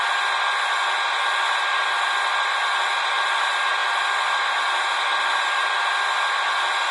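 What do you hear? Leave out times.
Small electric motor and gearing of a Roco H0-scale EDK 750 model railway crane whirring steadily with a thin, constant whine as it moves its jib.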